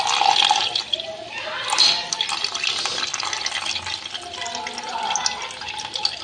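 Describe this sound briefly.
Water trickling in a thin stream from a tilted steel bowl into a plastic jug: the rinse water being drained off freshly washed sugar.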